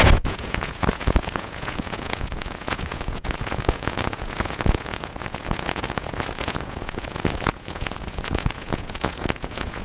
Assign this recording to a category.
Sound effects > Objects / House appliances